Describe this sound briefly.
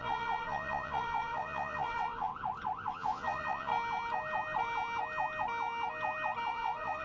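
Ambulance siren sounding without a break: a fast rising-and-falling yelp.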